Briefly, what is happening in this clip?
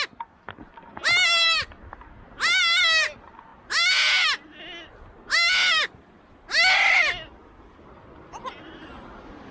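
Newborn goat kid bleating again and again.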